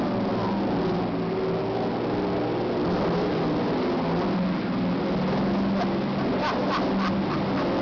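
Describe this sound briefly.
Boat engine running steadily under way, its drone wavering slightly in pitch.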